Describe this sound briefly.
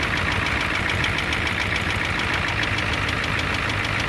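1988 Ford F-250's 7.3 L IDI V8 diesel idling with a steady, rapid knocking clatter, heard close up in the engine bay. This is the engine knock the owner is chasing, along with a leaking high-pressure fuel line.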